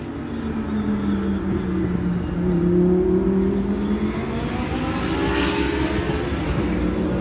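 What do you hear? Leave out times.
Racing-car engine revving, its pitch climbing and falling in several slow swells.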